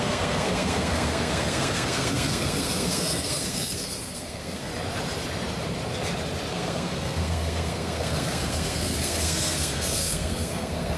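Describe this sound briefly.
Freight cars of a passing freight train (autoracks, covered hoppers, boxcars and gondolas) rolling by: a steady rumble with steel wheels clacking over the rail joints, swelling and easing as the cars pass.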